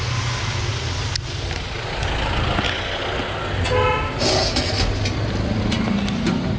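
Street traffic with a vehicle horn honking briefly twice, once at the start and again about three and a half seconds in, over a steady low rumble, with scattered clinks of steel utensils.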